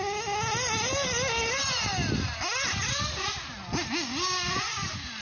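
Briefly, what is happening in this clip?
Reds R5T nitro engine in a Losi 8ight-T 3.0 truggy revving up and easing off over and over as it is driven around the track.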